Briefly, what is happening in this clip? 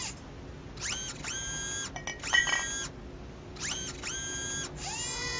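Electric motor whine of a mechanical claw working in six short runs, each rising in pitch as it starts and falling as it stops.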